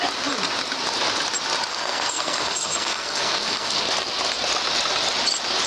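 O scale two-rail model steam locomotive running along the track, its wheels and gearing making a steady hiss.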